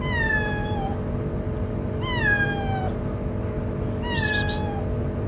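Hungry tabby street kitten meowing four times, each meow starting high and sliding down in pitch, the last one shorter and fainter. A steady low hum runs underneath.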